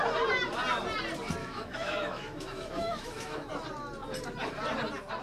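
Voices talking and chattering on a live comedy-club recording, fading out near the end.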